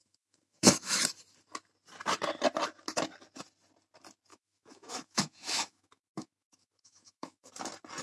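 Cardboard box being opened and handled by hand: flaps pulled back and cardboard rubbing and scraping in irregular bursts, the loudest about half a second in.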